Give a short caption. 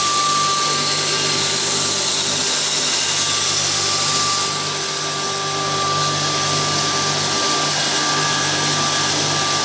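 Electric high-speed pulverizer grinding mill running steadily while grain is fed into its hopper, with a sustained high whine over a low motor hum.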